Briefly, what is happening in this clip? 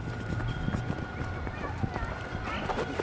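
Running footsteps on grass, a scatter of short thuds as two people chase and scuffle.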